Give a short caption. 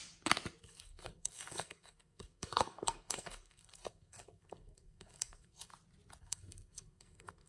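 Small plastic containers and packaging being handled and opened: lids clicking and pulling off, plastic crinkling and tearing. The sound comes in three bursts with quiet pauses between.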